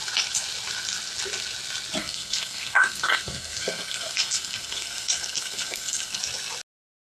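Onion, tomato and ginger masala sizzling as it fries in a stainless steel pot, with a steel ladle scraping and clinking against the pot as it is stirred; one sharp clink about three seconds in is the loudest. The sound cuts off suddenly near the end.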